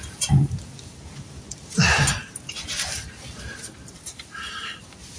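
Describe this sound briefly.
A few separate clicks and knocks of hand tools being handled against metal, with quiet stretches between.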